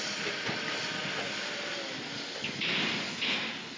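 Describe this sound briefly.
Escorts TRX15 pick-and-carry crane's Tata diesel engine running as the crane drives and manoeuvres.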